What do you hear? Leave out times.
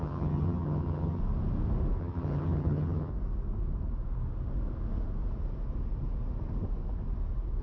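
Car cruising at road speed, heard from inside the cabin: a steady mix of engine, tyre and wind noise.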